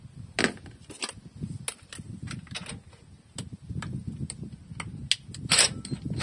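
Irregular metallic clicks and knocks from hands and a cordless tool working at the ring gear of an open rear axle differential, over a low rumble. The loudest knocks come about half a second in and again around five and a half seconds in.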